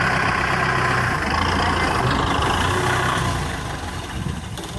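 Kubota M6040SU tractor's diesel engine running steadily up close, fading over the last couple of seconds and cutting out for a moment; wind rumbles on the microphone just before the end.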